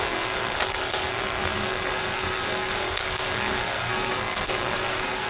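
Computer mouse clicking: a few sharp clicks, mostly in quick pairs, spaced a second or more apart, over a steady faint hum and hiss.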